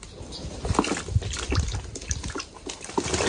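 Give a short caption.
English Modena pigeons bathing, splashing water and flapping their wings in irregular bursts, with low cooing in between.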